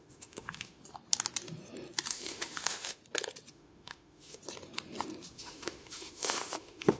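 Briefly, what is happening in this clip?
A foil trading-card booster pack crinkling and being torn open by hand, in irregular clusters of sharp crackles and rips with short pauses between.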